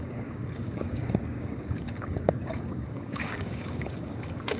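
Wind on the microphone and waves lapping against a small boat, with a few sharp clicks.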